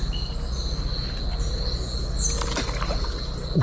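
Steady high-pitched insect drone with short, high, falling chirps every second or two, and two sharp clicks late on, the louder one near the end.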